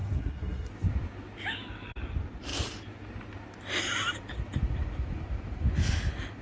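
A young woman laughing hard, in four breathy bursts with high-pitched squeals and gasps.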